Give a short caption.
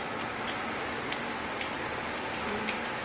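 Light, irregular plastic clicks and taps from toy tools of a Black & Decker children's workbench being handled, over a steady background hiss.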